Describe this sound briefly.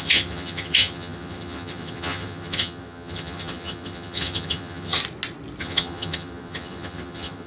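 Makeup brushes and small metal tools clicking and clinking together as they are handled.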